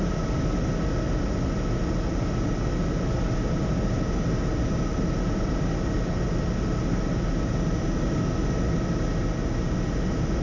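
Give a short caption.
Helicopter in flight: steady engine and rotor noise with a thin, constant whine over it.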